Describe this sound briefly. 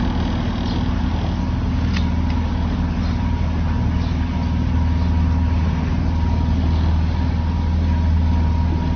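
Small outboard motor of a canal tour boat running steadily at low cruising speed: a low, even hum with a faint steady whine above it.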